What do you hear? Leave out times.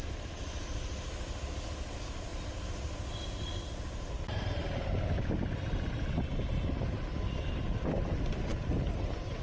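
Motorcycle riding, its engine running under a steady low rumble of wind on the microphone, with a few sharp knocks and rattles.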